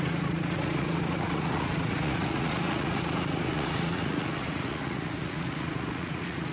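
Steady low engine drone with a broad hiss over it, easing a little about four seconds in.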